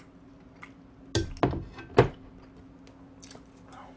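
A large black serving plate being set down on a table: three sharp knocks and clatters within about a second, the last the loudest.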